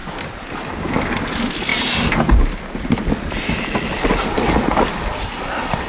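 Mountain bike ridden down a dirt trail: tyres rolling over dirt and roots, with the chain and bike parts rattling and clicking and sharp knocks over bumps. A louder rush and thump about one and a half seconds in.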